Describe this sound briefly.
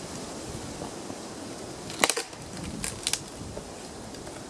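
Dry branches snapping as they are levered in the fork of a tree trunk: a few sharp cracks.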